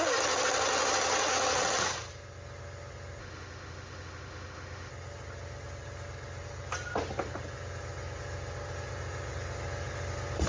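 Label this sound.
impact wrench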